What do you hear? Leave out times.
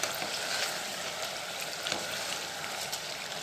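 Chicken pieces frying in oil with ground spices in an aluminium pot, a steady sizzle, while a ladle stirs them with scattered scrapes and clicks against the pot.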